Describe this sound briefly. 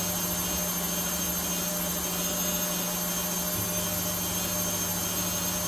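Hisense front-loading washing machine spinning a puffer jacket on its spin cycle: a steady motor hum with a high-pitched whine over a constant whir.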